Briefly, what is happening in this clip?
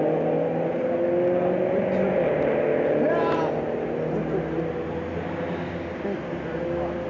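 Indistinct voices over a car engine whose note glides slowly up and down.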